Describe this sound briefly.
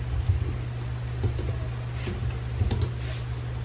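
Typing on a computer keyboard.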